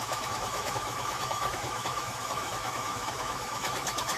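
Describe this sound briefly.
KitchenAid 7-quart stand mixer running steadily with its dicing attachment, cutting celery into small cubes.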